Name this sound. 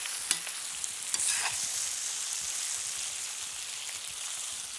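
frying food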